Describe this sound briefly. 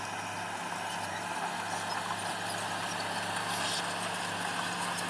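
Shantui crawler bulldozer's diesel engine running steadily as it pushes soil.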